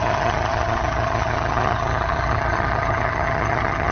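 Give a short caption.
Engine of a small tracked rice carrier running steadily close by, a constant hum.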